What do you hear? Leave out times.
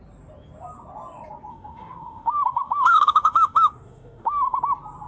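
Zebra dove (perkutut) cooing: quick runs of staccato coos.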